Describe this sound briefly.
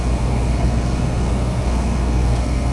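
Steady low engine rumble running without change.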